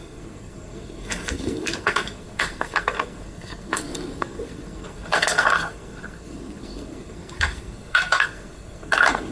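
Hard plastic clicks and clacks from a desktop pencil sharpener being handled, in short clusters with pauses between them, as its clear plastic shavings drawer is slid out and set down.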